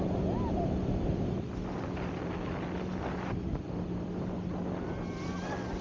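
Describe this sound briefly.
Towing motorboat's engine running with a steady low hum under the rush of water and wind on the microphone as an inflatable banana boat is pulled across the sea.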